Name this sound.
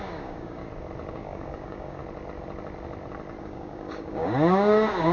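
chainsaw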